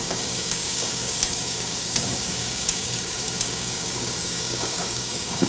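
Chopped onion sizzling gently in olive oil in a pot as it sautés, a steady hiss with a few faint ticks.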